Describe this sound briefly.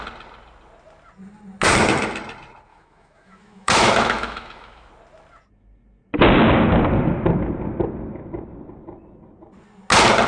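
Homemade PVC carbide cannon going off: acetylene from calcium carbide and water is set off by a lighter spark. There are about eleven sharp bangs spread over the time, each with a short echoing decay.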